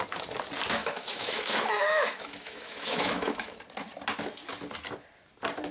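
A toy's cardboard box and clear plastic window being torn and crumpled open by hand, a loud crackling and ripping. A child's voice comes in briefly about one and a half seconds in and again near the end.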